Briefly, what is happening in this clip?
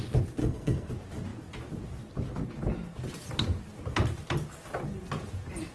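Indistinct low murmuring with scattered knocks, clicks and rustles of people shifting and moving about in a room.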